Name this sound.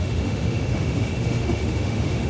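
diesel locomotive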